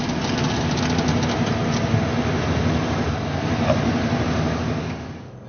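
A van's wheelchair lift and power wheelchair running with a steady mechanical hum, with a light knock about three and a half seconds in, as the wheelchair is loaded onto the lift platform. The hum drops away about five seconds in.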